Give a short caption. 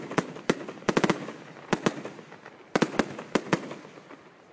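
Aerial fireworks shells bursting in quick, irregular volleys of sharp bangs and crackle.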